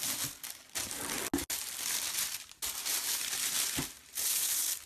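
Tissue paper rustling and crinkling as a cardboard shoebox is opened and the wrapping is pulled back, in several bursts. There is a sharp tap about one and a half seconds in and a smaller one near four seconds.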